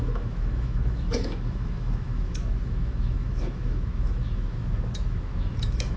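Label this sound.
metal parts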